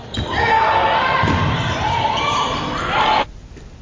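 Live sound of an indoor basketball game: a ball bouncing on the court amid players' and spectators' voices echoing in the sports hall. It cuts off suddenly about three and a half seconds in.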